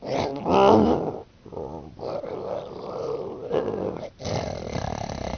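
A man's voice growling and grunting in about five rough, guttural bursts, the loudest about half a second in, as an impression of a Gamorrean guard.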